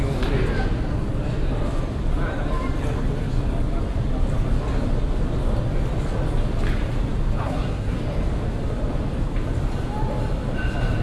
paris, rer station, val de fontenay
in as subway station - train leaves, another arrives
cityscapes international: socail ambiences and topographic field recordings